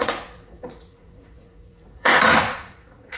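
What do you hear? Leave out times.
Hands handling small screws and hardware inside an RC boat hull: irregular clicks and rustles.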